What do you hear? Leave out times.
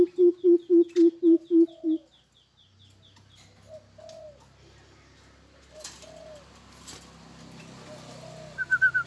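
Greater coucal hooting: two runs of about ten deep, evenly spaced hoots.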